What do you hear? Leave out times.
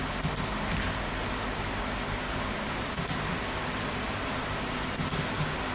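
Computer mouse and keyboard clicks.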